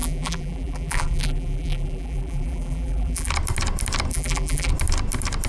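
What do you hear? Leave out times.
Typing on a Keychron K1 slim mechanical keyboard with low-profile clicky switches, whose small click piece gives a dull, relatively quiet click rather than a sharp one.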